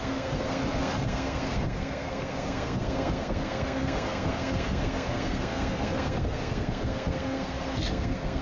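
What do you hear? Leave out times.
Gusty wind buffeting the microphone, over a steady low hum from running machinery that fades in and out.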